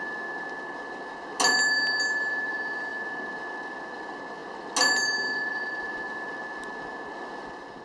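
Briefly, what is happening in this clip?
Bell on a large Buddhist prayer wheel, struck by the wheel's striker arm as it turns.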